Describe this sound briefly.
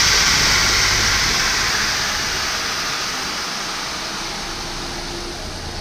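Homemade 2x72 belt grinder running with no workpiece.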